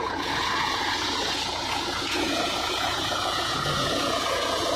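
Water gushing and splashing from a tube well outlet as a hiss that swells about half a second in, with an engine running underneath.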